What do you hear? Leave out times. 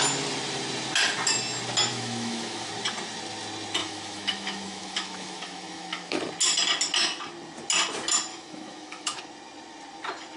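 A motor on a lathe-mounted router copier spins down.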